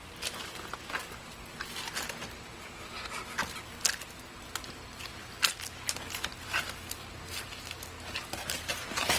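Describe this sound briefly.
Sneaker sole pressing and twisting in wet, gritty mud.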